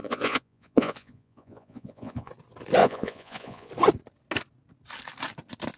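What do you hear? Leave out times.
Plastic packaging bags and bubble wrap crinkling and rustling in the hands, with sharp tearing sounds and small taps and clicks in irregular bursts.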